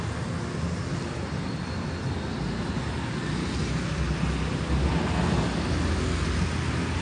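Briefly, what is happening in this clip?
Street traffic.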